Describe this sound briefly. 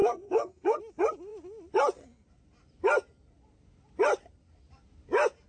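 A large black-and-tan dog barking: a quick run of about eight barks trailing into a few softer yelps.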